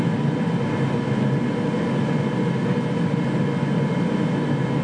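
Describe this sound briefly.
Gas-fired forge burner and blower running, heating a blade for heat treatment: a constant loud roar with a steady whine over it, unchanged throughout.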